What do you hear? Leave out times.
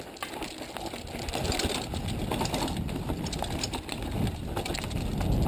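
Mountain bike rolling over a dry, stony dirt trail: tyres crunching on gravel and the bike rattling with many small, irregular clicks.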